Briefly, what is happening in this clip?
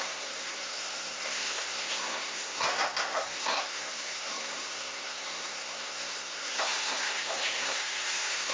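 Stir-frying in a wok over a restaurant wok burner: sliced onions and pork sizzling steadily in hot oil, with a metal ladle clanking and scraping against the wok in two short bursts.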